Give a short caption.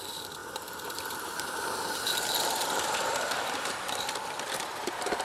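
Live-steam garden-scale locomotive approaching and passing close by, with steam hiss and a rapid train of clicks.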